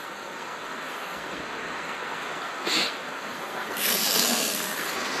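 Mountain bike tyres starting to roll on a dirt trail over a steady hiss of outdoor noise, with a short high squeak about three seconds in.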